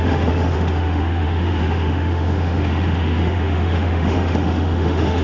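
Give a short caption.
Massey Ferguson tractor's diesel engine chugging at low speed.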